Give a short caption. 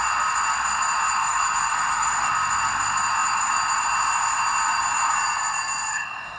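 Loudspeaker of a DCC sound decoder in a Bachmann OO-gauge Class 70 model locomotive playing its diesel engine sound.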